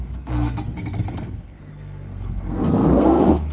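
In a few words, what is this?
ute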